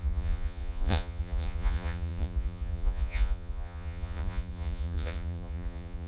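Strong wind buffeting the microphone on a boat in choppy open water, with waves washing against the hull and a few sharp knocks, the loudest about half a second in.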